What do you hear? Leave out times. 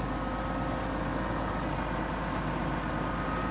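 Case IH 7210 Magnum tractor's six-cylinder turbo-diesel engine idling steadily.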